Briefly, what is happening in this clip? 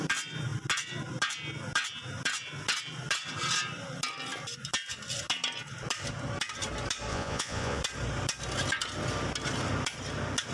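Hand hammer striking a flat steel hoe plate on an anvil block.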